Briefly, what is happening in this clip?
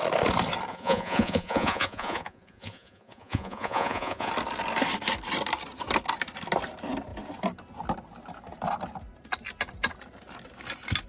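Clear plastic blister pack being pried and torn off a diecast toy car's cardboard backing card and handled: crinkling, crackling plastic with many small clicks.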